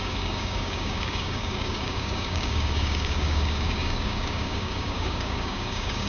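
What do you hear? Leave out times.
Chicken and vegetables sizzling steadily in a hot wok over a gas burner, with a quarter cup of water added to the pan.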